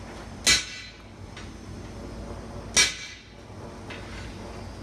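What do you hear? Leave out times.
Hammer blows driving a punch through a red-hot 20 mm steel bar on an anvil.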